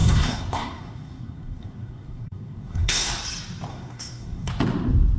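Steel longswords clashing in sparring: sharp blade strikes with a ringing tail in a cluster at the start, a loudest clash about two and a half seconds in, and more near the end, with low thuds of footwork underneath.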